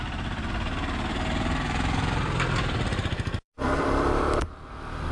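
Motorcycle engine running as the bike moves off and rides along, getting a little louder. It cuts out to silence for a moment about three seconds in, then returns with engine and wind noise, and one sharp click a second later.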